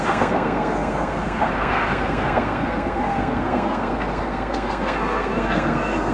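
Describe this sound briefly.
InterCity sleeper coaches rolling slowly along the platform while being shunted: a steady rumble of wheels with scattered clicks and knocks.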